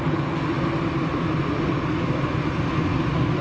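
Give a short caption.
Jet engines of a Boeing 737-300 (CFM56 turbofans) running through its landing and rollout: a steady rush of engine noise with a faint high whine above it.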